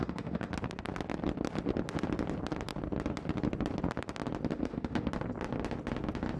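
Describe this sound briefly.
Rocket engine noise from Starship Super Heavy's 33 Raptor engines heard from far away: a dense, continuous crackle of sharp pops over a deep rumble.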